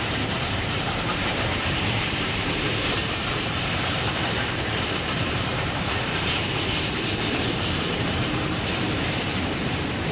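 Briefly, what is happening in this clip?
Coaches of a long-distance passenger train rolling past the platform, with a steady noise of wheels on the rails.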